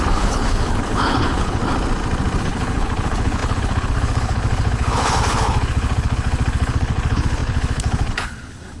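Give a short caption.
KTM motorcycle engine running as the bike slows and pulls over.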